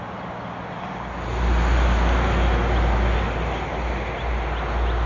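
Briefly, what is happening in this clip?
EMD SD60E diesel locomotive approaching.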